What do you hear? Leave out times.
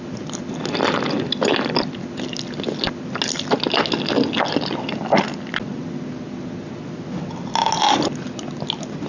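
Close-miked eating of jajangmyeon: thick wheat noodles in black bean sauce sucked up through the lips and chewed, in irregular bursts with short pauses between mouthfuls.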